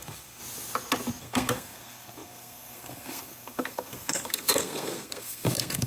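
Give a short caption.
White Series 77 Rotary sewing machine running steadily at speed, stitching cotton fabric with the stitch lengthened.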